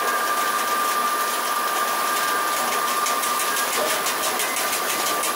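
The cab of a moving Piano Ribassato double-deck driving trailer: steady running noise with a thin, steady high tone. From about halfway through, a fast, even ticking joins in.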